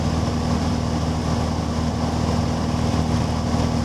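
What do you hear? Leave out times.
Cessna 150's four-cylinder Continental O-200 engine and propeller droning steadily: an even low hum under a constant rushing noise, with no change in pitch.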